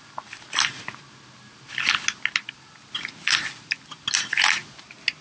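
Stickerless plastic Rubik's cube turned by hand through a move sequence: short clicks and clacks of the layers snapping round, coming in quick clusters every second or so.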